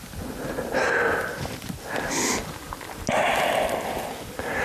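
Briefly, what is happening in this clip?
A person breathing hard.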